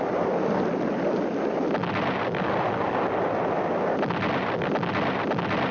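A continuous rumble of heavy high-explosive bombs going off, with crackling, as B-52 bomb loads strike the ground.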